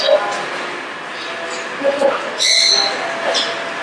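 Background voices and short bird calls, with one brief, loud, high-pitched call about three-quarters of the way through.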